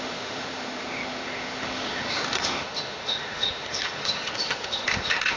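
Light wooden clicks and knocks as a bow drill spindle is handled, twisted into the bowstring and set into the fireboard notch, starting about halfway through and loudest near the end, over steady background noise with a faint steady hum in the first half.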